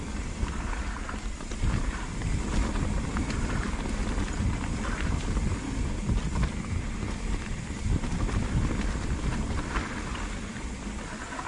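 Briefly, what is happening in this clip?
Mountain bike riding down a dirt trail: wind buffeting the microphone over a steady rumble of tyres on the ground, with scattered knocks and rattles from the bike.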